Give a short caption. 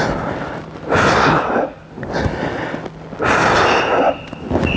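A person breathing out hard in rhythm with core exercise reps.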